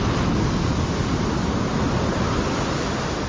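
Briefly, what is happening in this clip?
Big ocean surf breaking and washing around the shallows: a steady rush of white water that swells and eases slightly as the waves come through.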